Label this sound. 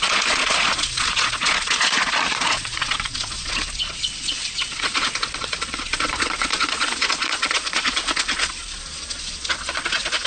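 crackling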